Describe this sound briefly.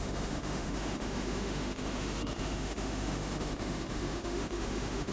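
Loud steady electrical hum with hiss and frequent light crackling, noise in the microphone and sound system.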